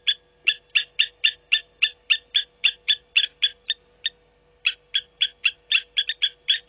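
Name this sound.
lapwing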